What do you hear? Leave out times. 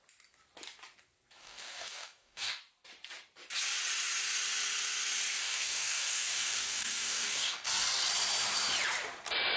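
Cordless drill spinning a wire brush against a rusty steel frame, stripping rust. It runs steadily in several stretches with abrupt cuts between them.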